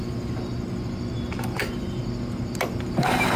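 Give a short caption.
Esmach baguette moulder running with a steady low mechanical hum.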